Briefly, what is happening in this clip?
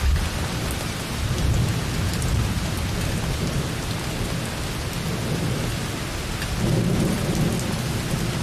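Light rain pattering steadily on a window.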